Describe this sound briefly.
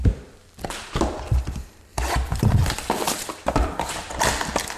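Trading cards and their box packaging handled on a table: scattered taps and knocks.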